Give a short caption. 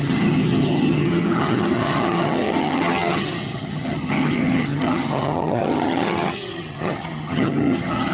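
Motocross bikes, Yamahas among them, revving hard around a supercross practice track, their engine pitch climbing and dropping again and again as they accelerate, shift and back off, with more than one bike heard at once.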